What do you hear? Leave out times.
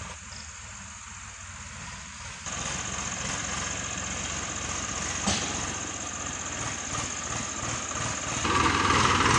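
Farm tractor engine running under load as it pulls a trolley overloaded with paddy sheaves.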